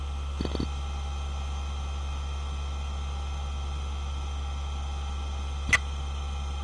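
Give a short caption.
A Hitachi DK228A-65 three-platter 2.5-inch hard drive spinning with a steady hum and high whine.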